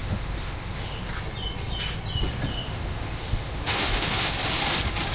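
A bird chirps a few short notes over a low background rumble. About four seconds in, a loud steady hiss suddenly starts and keeps going.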